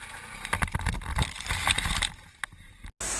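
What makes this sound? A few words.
vehicle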